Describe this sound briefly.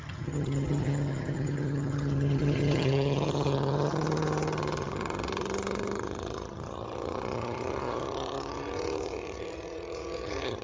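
2005 Mercury Grand Marquis 4.6L V8 on straight-piped true dual exhaust, with no mufflers, running at low speed as it pulls off.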